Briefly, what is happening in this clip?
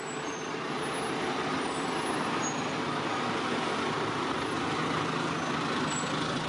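Diesel engine of a 2003 Seagrave Marauder fire engine running as it pulls out and drives off down the street.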